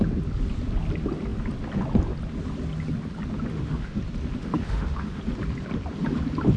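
Hobie Compass kayak moving over calm water: a low rumble with scattered small knocks and clicks from the hull.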